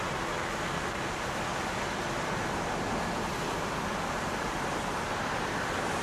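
Steady outdoor background noise, like distant road traffic.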